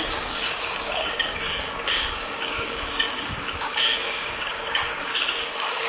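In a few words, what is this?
insects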